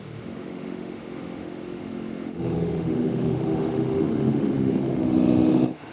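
An engine running steadily with a low, even hum, growing louder about two seconds in and cutting off abruptly near the end.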